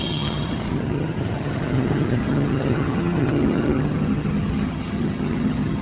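Low rumble of a motor vehicle's engine, swelling for a couple of seconds in the middle and then easing off.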